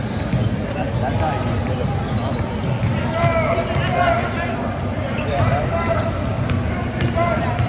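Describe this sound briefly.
Basketball game on a hardwood gym court: the ball bouncing, over steady chatter and calls from spectators and players.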